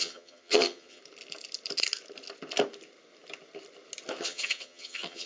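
Copper foil shielding crinkling and tearing as it is worked off the probe's internals, in irregular crackles with a louder burst about half a second in.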